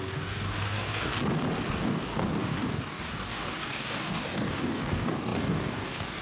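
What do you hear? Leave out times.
Fireworks grand finale: aerial shells bursting in such quick succession that the bangs run together into one continuous din, with many small sharp cracks through it.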